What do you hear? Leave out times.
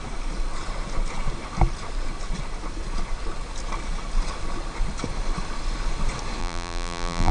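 River water rushing and splashing around an inflatable kayak running rapids at high water, with scattered low knocks and wind buffeting the camera microphone.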